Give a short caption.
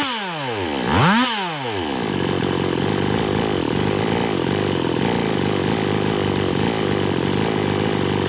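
Counterfeit Stihl MS 280 chainsaw's two-stroke engine under carburettor adjustment.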